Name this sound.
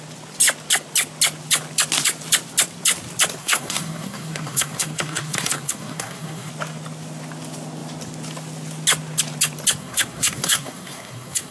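tongue click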